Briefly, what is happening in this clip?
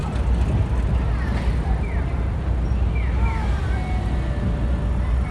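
Busy city street ambience at a tram stop: a steady low rumble of traffic, with short, high, falling chirps scattered throughout.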